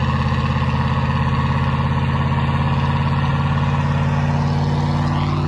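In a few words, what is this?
truck engine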